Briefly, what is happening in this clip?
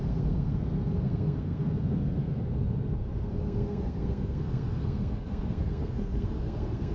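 Heavy, steady rush of wind buffeting a GoPro MAX's microphones as a wingsuit flies at speed.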